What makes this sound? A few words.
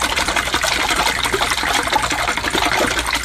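shaken jar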